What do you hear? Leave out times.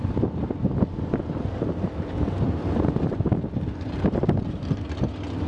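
A Chevrolet Camaro and a Ford Mustang drag car running loud and uneven at the starting line.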